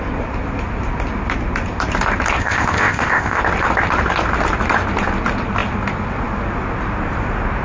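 Applause from a small audience of clapping hands, starting about one and a half seconds in, strongest for a couple of seconds and then fading out. Beneath it is a steady low background hum.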